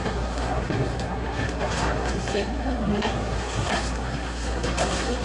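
Inside a moving commuter train car: the steady low rumble of the train running, with scattered light clicks and knocks and faint voices in the background.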